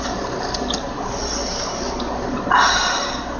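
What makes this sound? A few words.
room tone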